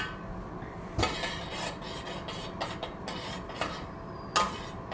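Metal spoon stirring teriyaki sauce in a metal saucepan as the sauce thickens with a cornstarch slurry. It scrapes softly along the pan, with a few sharp clinks against the pan, the loudest right at the start.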